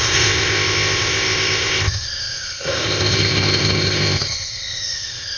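An electric drill and a washing-machine brush motor wired in series, powered up in three bursts: each time a loud buzzing hum with many overtones, cutting off after one to two seconds while a whine slowly falls in pitch as the motors coast down. The motor is burnt out, with part of its winding short-circuited, so it hums and struggles instead of spinning freely.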